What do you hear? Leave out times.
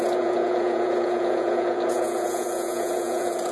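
Wood lathe running with a steady hum, spinning a green natural-edge bowl while sandpaper on a flexible pad, folded over, rubs against the inside with a continuous hiss.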